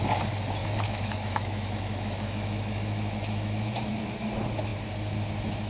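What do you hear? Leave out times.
1995 Ford Mustang 5.0's V8, fitted with a Flowmaster exhaust, idling steadily with an even low hum.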